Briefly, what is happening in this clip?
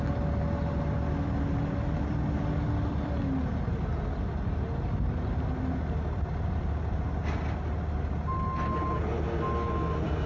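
Heavy truck engines running steadily.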